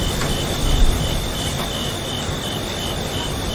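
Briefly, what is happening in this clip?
Crickets chirping steadily in an even, regular pulse, over a low rumble that swells now and then.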